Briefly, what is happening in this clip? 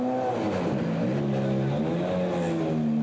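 M-Sport Ford Fiesta RS WRC's turbocharged 1.6-litre four-cylinder engine being blipped.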